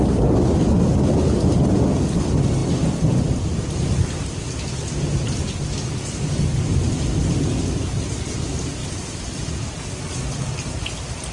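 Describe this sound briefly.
Heavy rain pouring steadily.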